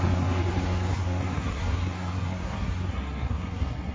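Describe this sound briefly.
CrossCountry HST with Class 43 diesel power cars going away: a deep engine drone with wheel and rail noise, fading steadily as the train recedes.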